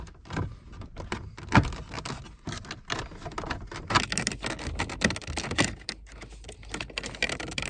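Hard plastic dash trim clicking, knocking and scraping in quick irregular taps as a panel is worked by hand into a tight console opening. The opening is too tight for the panel to seat.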